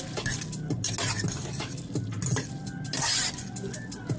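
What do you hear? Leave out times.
Metal fork stirring sauced rice noodles in a stainless steel saucepan: quick irregular scrapes and clinks of metal on metal as the sauce is mixed through.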